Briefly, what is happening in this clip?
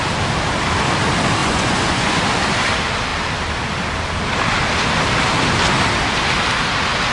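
Ocean surf breaking on a sandy beach.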